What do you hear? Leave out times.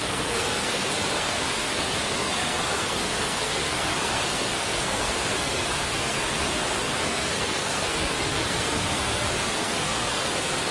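Steady, even rush of water pouring over a wide dam spillway.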